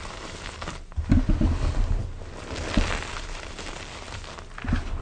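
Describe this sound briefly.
Hands squeezing and crumbling handfuls of dyed gym chalk in a bowl: crunching and powdery rustling as clumps break and powder falls.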